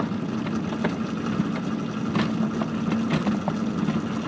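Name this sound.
locomotive engine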